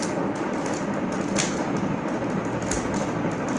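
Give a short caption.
Plastic 3x3 puzzle cube being turned by hand, its layers giving quick irregular clicks and snaps.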